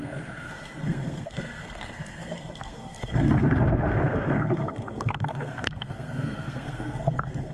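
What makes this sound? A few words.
underwater bubbles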